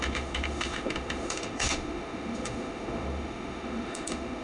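Computer keyboard typing: a quick run of keystrokes in the first two seconds, the loudest about two seconds in, then a couple of faint clicks near the end.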